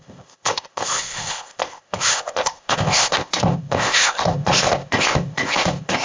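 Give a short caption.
Metal spatulas rapidly chopping and scraping on a frozen steel ice cream plate, chopping Takis tortilla chips into the ice cream mixture. The strikes come in quick runs with brief pauses between them.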